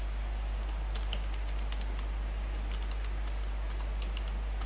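Computer keyboard typing: scattered light key clicks starting about a second in, over a steady low electrical hum.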